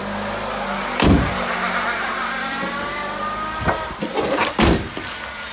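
Two sharp thumps from parts of a small hatchback's cabin being shut, one about a second in and a louder one about four and a half seconds in, with a smaller knock just before the second.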